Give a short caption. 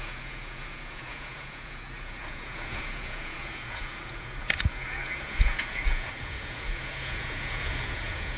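Steady rush of a sportfishing boat's foaming wake.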